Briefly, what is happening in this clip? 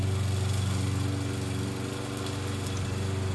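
A small engine running steadily, its drone dipping briefly a few times.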